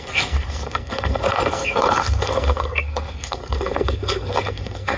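Plastic toy excavator and loader being pushed and scooped through loose, lumpy soil: scattered crunching, scraping and short clicks of dirt and plastic.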